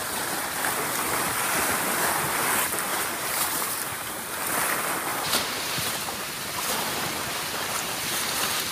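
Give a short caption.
Storm wind and choppy water sloshing, the noise swelling and easing in gusts, with wind buffeting the microphone.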